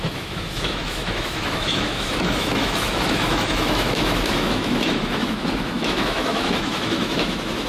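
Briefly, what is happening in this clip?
Vintage wooden passenger coaches of a heritage train rolling slowly past close by, their wheels clacking over the rail joints.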